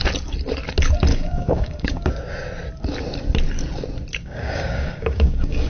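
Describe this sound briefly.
Close-miked chewing and biting of chewy tapioca meatballs (bakso aci) in spicy broth, with wet squishy mouth sounds and many small crackles. A wooden spoon scrapes and knocks against the bowl now and then.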